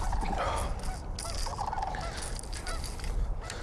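Several short bird calls in the distance, repeating irregularly, over wind buffeting the microphone.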